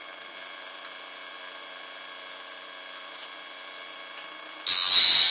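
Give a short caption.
A Parkside benchtop sharpening station is switched on with a click, and its small electric motor runs with a steady tone.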